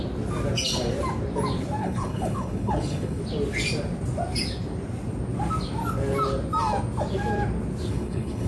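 Beagles whining in a string of short, high whimpers, with a few bird chirps over them.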